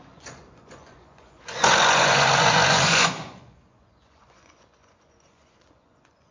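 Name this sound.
power drill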